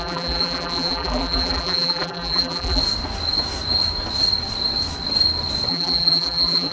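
Insects trilling steadily, one continuous high-pitched tone with a slight pulsing, over a low background rumble.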